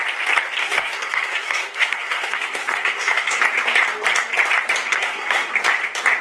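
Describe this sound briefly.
A roomful of people applauding.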